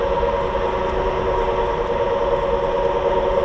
Umeå, Reklam AB Hemvagen, ventilation duct
Umeå Municipality, Sweden